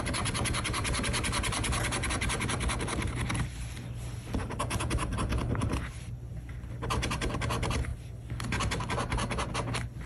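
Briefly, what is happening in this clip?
A coin-shaped scratcher scraped quickly back and forth over the scratch-off coating of an instant lottery ticket, in rapid strokes.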